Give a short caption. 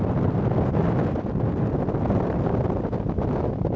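Strong wind buffeting the camera's microphone.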